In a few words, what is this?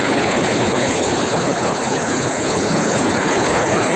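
ocean waves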